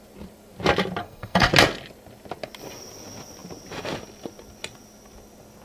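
Metal pressure canner lid being turned and locked onto the pot: a short scrape, then sharp metal clunks about one and a half seconds in, followed by a few light ticks.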